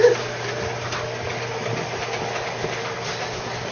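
Small battery-powered toy train running on its track, a faint steady motor hum that stops near the end. A turn in the track is too tight for it, in the adults' view.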